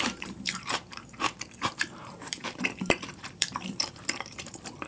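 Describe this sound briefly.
Close-miked eating sounds: wooden chopsticks picking through a ceramic bowl of milky beef-bone ramyeon broth, broth dripping off lifted green onions, and wet chewing, as a string of small clicks and crackles.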